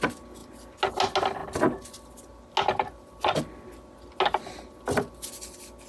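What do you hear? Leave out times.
Aluminium ingots clinking and knocking against one another as they are handled and set down: a dozen or more irregular sharp metallic knocks with a short ring.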